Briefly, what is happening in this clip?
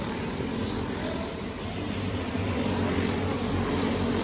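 Several racing go-kart engines running together on an indoor oval.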